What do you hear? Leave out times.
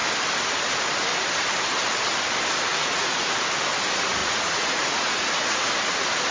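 Steady rain falling, an even hiss that holds without a break.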